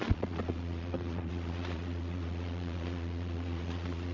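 Steady low hum and hiss of an old film soundtrack, with a few sharp clicks in the first two seconds.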